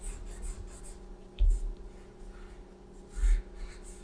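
Coloured pencil scratching across paper in short strokes, quick and close together in the first second, then a few more spaced out. Two soft low thumps come about halfway through and near the end.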